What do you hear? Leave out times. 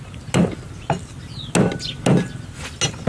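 Cleaver chopping garlic on a wooden chopping board. A few scattered single knocks come first.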